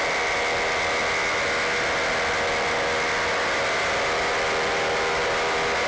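Paramotor engine and propeller running steadily in flight, a loud, even drone that holds its pitch.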